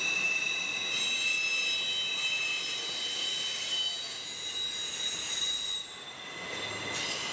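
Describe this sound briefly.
Freight train's steel wheels squealing against the rails as loaded intermodal flatcars roll through a sharp curve, over the steady rumble and clatter of the passing cars. Several high, steady squeals at different pitches come and go: flange squeal from wheels grinding around the curve.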